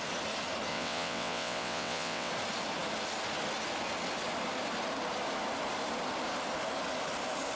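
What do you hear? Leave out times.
ChME3 diesel shunting locomotive running as it moves a tank car past, its engine mixed with steel wheels rolling on the rails.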